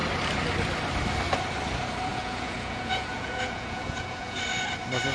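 A steady rumbling noise with a couple of sharp knocks, joined in the second half by a high whining tone that comes and goes.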